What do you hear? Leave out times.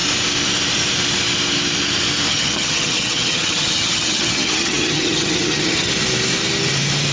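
Ride noise inside a city bus: steady road and engine noise with a high hiss. For much of the time a steady whine sits over it. Later the engine and transmission pitch rises in several repeated sweeps as the bus accelerates.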